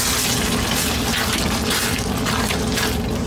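Thick chana dal being stirred with a silicone spatula in a nonstick pan as it cooks and sizzles, with irregular swishing and scraping strokes.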